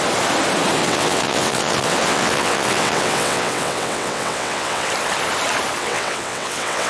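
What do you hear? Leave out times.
Ocean surf breaking on a sandy beach.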